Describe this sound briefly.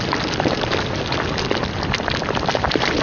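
Large pot of pulao rice boiling hard over a wood fire: steady bubbling with many small pops and crackles.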